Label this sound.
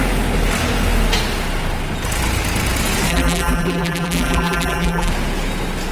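tractor engine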